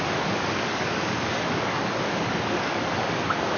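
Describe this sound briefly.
Water rushing steadily through a narrow moss-covered stone channel, an even splashing flow.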